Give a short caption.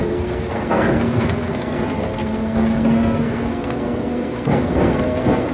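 Shinano Railway 115 series electric train heard from inside the car as it pulls away: a steady low hum.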